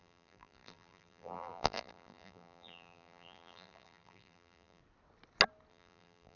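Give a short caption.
Scattered bursts of water splashing and branches rustling around a plastic kayak worked in close among overhanging branches.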